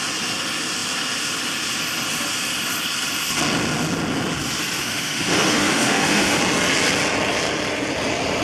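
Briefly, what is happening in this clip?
Rolls-Royce helicopter gas turbine fitted to a quad, running with a steady high whine over a loud rushing exhaust.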